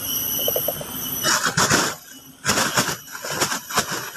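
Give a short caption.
Insects droning with steady high-pitched tones.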